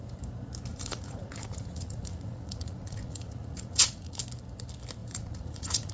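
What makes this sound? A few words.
foil wrapper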